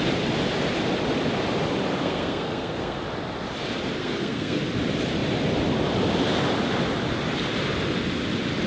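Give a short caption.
Sea surf.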